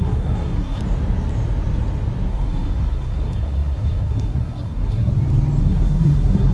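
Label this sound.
vehicle engine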